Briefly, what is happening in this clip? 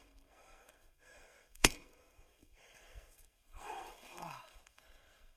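A mountain biker down on the ground after a crash, breathing hard in gasps.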